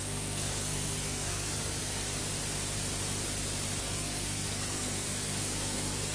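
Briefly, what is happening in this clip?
Steady hiss with a low hum and nothing else: the background noise of a silent film's video transfer.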